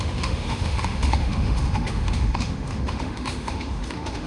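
Horse hooves clip-clopping, several irregular strikes a second, over a low rumble.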